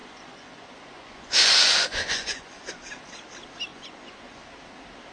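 A man weeping: a sharp gasping sob about a second in, then a few quieter sobbing breaths.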